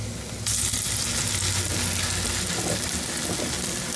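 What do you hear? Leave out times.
Salmon-patty batter frying in hot grease in a pan, a steady sizzle.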